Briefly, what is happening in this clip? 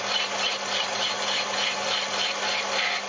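Small metal lathe running, its motor and gearing humming steadily.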